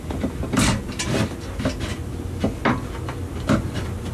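Clamp ring being worked around the base of a VacuFlush toilet: a few sharp clicks and knocks as the ring parts are handled and slid into place, the loudest a little under a second in, with fainter taps and rubbing between.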